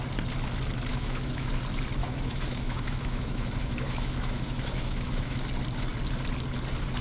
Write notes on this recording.
Wriston fountain after being "bubble-bombed."